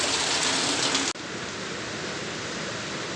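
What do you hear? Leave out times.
Heavy rain falling, a dense hiss full of individual drop patters.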